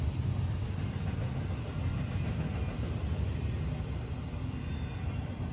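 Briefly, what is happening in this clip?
Double-stack intermodal freight cars rolling past at speed, a steady heavy rumble of steel wheels on rail.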